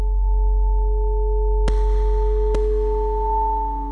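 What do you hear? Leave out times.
Feedback-reverb drone from an Empress ZOIA Euroburo's Feedbacker patch: several steady pure tones held together over a deep low hum.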